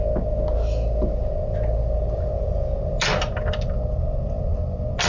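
A steady low hum under two sharp knocks about two seconds apart.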